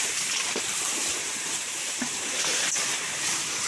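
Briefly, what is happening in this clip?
Tall grass rustling and brushing as elephants push through it, with a few sharp snaps.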